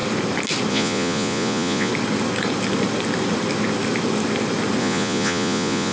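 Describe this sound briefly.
Cat crunching dry kibble from a stainless steel bowl.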